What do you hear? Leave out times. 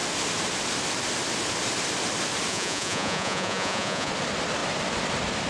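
Mountain creek swollen with spring runoff, rushing over small waterfalls and rocky cascades: a loud, steady rush of water, its tone shifting a little a few times.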